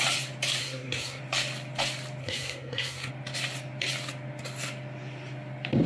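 Quick rhythmic scraping, a few strokes a second, as the last of the beaten egg yolks and sugar is scraped out of a bowl into the flour. About six seconds in comes a single sharp knock as the bowl is set down.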